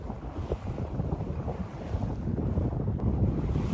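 Wind buffeting the microphone on a sailboat under way, a gusty low rumble, with sea water washing along the hull.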